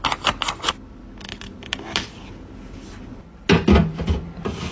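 Sharp clicks and taps of long fingernails and a card label against a clear acrylic storage bin as the label is pressed on. A quick run of clicks comes in the first second, and a few heavier knocks from the plastic bin being handled come about three-quarters of the way through.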